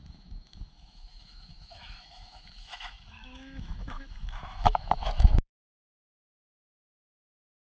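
Forest sound with a steady high-pitched insect drone over low rumble and scattered knocks and rustles. The loudest thumps come near the end, just before the sound cuts off suddenly to silence about five and a half seconds in.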